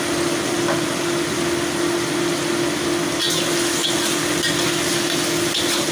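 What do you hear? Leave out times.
Metal spatula scraping and clinking against a wok as carrot and cucumber strips stir-fry, with a steady sizzle underneath.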